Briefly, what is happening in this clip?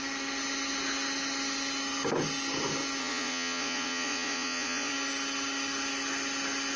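Steady electric hum.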